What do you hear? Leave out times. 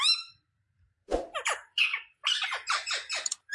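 Rose-ringed parakeet giving a run of short squawking calls that swoop up and down in pitch, with brief pauses between them.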